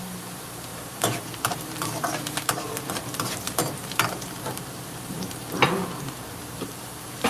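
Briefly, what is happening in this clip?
Diced onions sizzling in hot oil in a pan, steady throughout.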